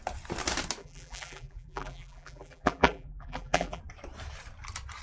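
Plastic wrapping crinkling and cardboard clicking as a sealed trading card box is handled and opened, an irregular run of sharp clicks and rustles.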